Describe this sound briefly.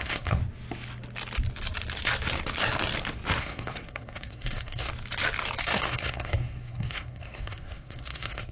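Foil trading-card pack wrappers being torn open and crinkled by hand, in about four bursts of crackling.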